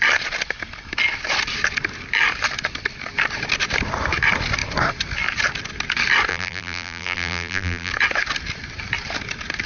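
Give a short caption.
Long-distance ice skate blades scraping and gliding over rough ploughed lake ice, in a steady rhythm of skating strokes.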